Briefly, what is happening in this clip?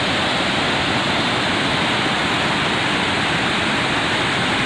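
Steady rush of a waterfall's falling water.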